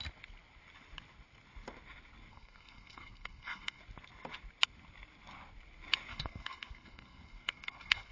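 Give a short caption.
Kayak out on the water.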